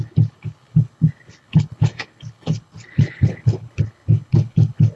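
Paintbrush working acrylic paint onto a paper journal page on a tabletop: a run of soft, uneven low thumps, about four a second.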